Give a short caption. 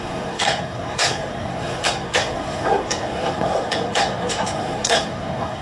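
About a dozen sharp, irregular clicks and taps of small parts on a keyboard stand's column as the carry-handle fittings are worked by hand; one fitting's screw is stuck and will not slide along its track.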